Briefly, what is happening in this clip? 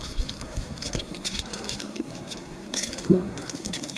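Metal treble hooks and split rings of a Megabass Vision 110 Jr jerkbait clicking and jangling as they are worked free from a bass's mouth: a run of small sharp ticks.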